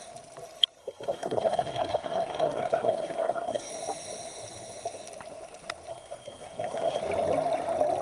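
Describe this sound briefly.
Scuba diver breathing through a regulator underwater.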